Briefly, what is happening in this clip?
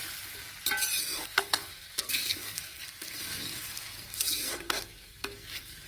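Sliced taro root (arbi) sizzling in hot oil in an iron kadhai, stir-fried with a steel spoon that scrapes and knocks against the pan at irregular moments.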